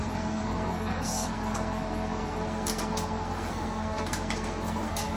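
Steady low machine hum with a few faint clicks and knocks scattered through it.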